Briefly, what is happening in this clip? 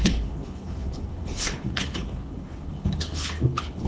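Tarot cards being drawn one by one from a hand-held deck and laid on a table: a faint series of short slides and soft taps, card on card.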